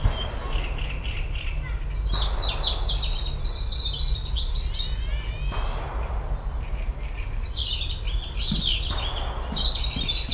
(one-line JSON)
{"title": "aleja Spacerowa, Siemianowice Śląskie - birds, kids, shots", "date": "2019-05-21 11:35:00", "description": "aleja Spacerowa, Siemianowice, playground at the leisure and nature park, kids playing, birds (robin, great read warbler) singing, heavy shooting from the nearby range.\n(Sony PCM D50, DPA4060)", "latitude": "50.32", "longitude": "19.03", "altitude": "276", "timezone": "GMT+1"}